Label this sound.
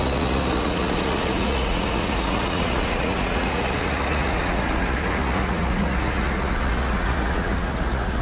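bulldozer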